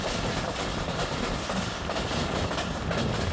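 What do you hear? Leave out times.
Passenger train coaches running along the track, heard from an open door: wheels rumbling and clattering over the rails, with a dense rush of noise.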